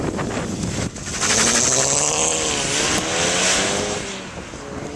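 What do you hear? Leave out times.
Volkswagen Golf hatchback accelerating hard away from a standing start: the engine revs up, dips briefly as if shifting, climbs again.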